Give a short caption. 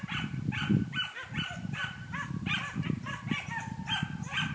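A pack of scent hounds baying and yelping fast and in overlapping calls, giving tongue while chasing a hare.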